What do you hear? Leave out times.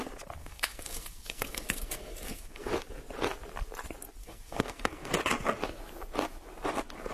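Ice coated in matcha powder being bitten and chewed close to the microphone: a dense, irregular run of sharp crunches.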